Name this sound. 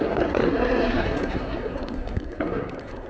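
fireworks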